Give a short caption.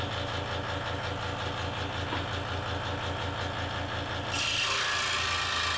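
Delta scroll saw running with its reciprocating blade cutting through a nailed stack of thin wood boards: a steady, fast, rhythmic buzz with a cutting hiss.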